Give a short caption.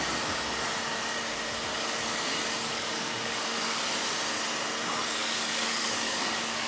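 A trigger spray bottle spritzing in quick repeated squirts.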